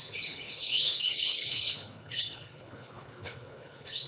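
Small birds chirping: a loud, rapid burst of high-pitched chattering for about two seconds, then two short separate chirps.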